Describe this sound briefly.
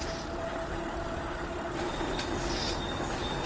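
Loaded touring bicycle rolling over cobblestones: a steady rough rumble.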